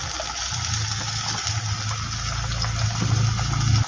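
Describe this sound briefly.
Watery blended chili, shallot and garlic spice paste sizzling and bubbling in hot oil in a wok. The paste is still frying off the excess water from blending.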